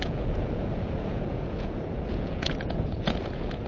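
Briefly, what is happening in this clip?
Mountain bike riding fast down a dirt singletrack: tyres rumble over the ground while wind buffets the helmet camera's microphone, with irregular sharp clicks and knocks from the bike rattling over bumps.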